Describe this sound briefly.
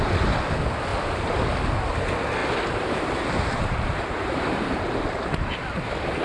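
Whitewater rapid rushing and splashing around a kayak, heard close up from the boat. Wind buffets the microphone in uneven low gusts.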